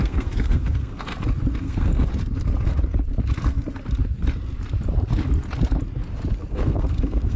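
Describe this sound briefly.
Mountain bike riding down a dirt forest trail, heard from a chest-mounted camera: steady wind noise on the microphone, tyres running over dirt, and the bike rattling and knocking over bumps and roots.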